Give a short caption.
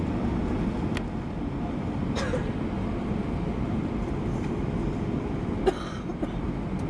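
Airliner cabin noise during the landing rollout: a steady low rumble of the jet engines and the wheels on the runway as the plane slows, with scattered small clicks and rattles.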